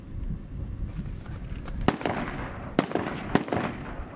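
Several gunshots in quick succession: sharp cracks about two seconds in, at three seconds and again half a second later, each trailing off in an echo.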